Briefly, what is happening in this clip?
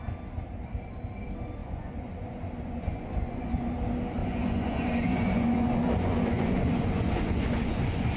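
Class EF64 electric locomotive passing.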